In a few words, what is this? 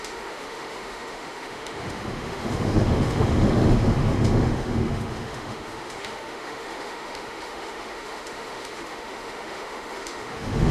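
thunderstorm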